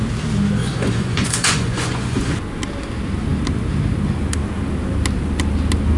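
Steady low room hum, with a few sharp clicks about one and a half seconds in, then light, uneven ticks roughly twice a second through the rest.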